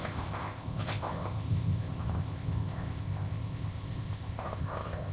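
Slant/Fin Galaxy gas-fired steam boiler running with a steady low hum, and no banging in the steam piping. A few faint clicks and scuffs sit over the hum.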